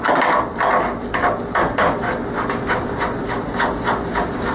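Angle grinder being handled as its grinding wheel is changed by hand: a run of sharp clicks and knocks of metal parts over the first two seconds, then softer rubbing and handling.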